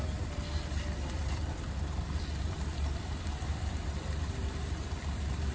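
Heavy truck's diesel engine idling with a steady low rumble, under the sizzle of pork and shiitake mushrooms frying in a pan.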